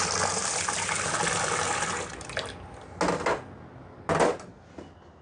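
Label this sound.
water tap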